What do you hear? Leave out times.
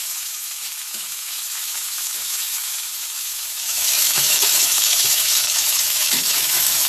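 Flour-dredged chicken thighs sizzling in hot oil in a cast iron skillet as they are turned over with metal tongs.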